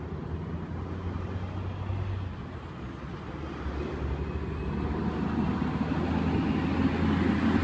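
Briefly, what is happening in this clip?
Heavy trucks passing on a road.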